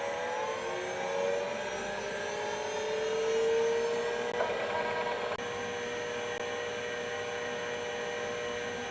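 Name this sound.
hard drive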